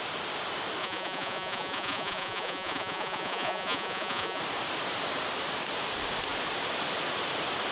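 Strong wind rushing through woodland trees and buffeting the tarp and microphone. It is a steady rushing noise that builds in the first second, then holds.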